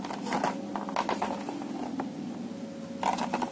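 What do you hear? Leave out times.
Hard clear plastic blister packaging of a case fan crackling and clicking as it is handled, in scattered bursts.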